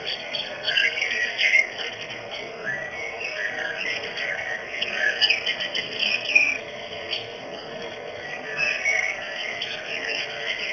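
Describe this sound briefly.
Small birds chirping and singing, bursts of short high chirps coming and going over a faint steady hum.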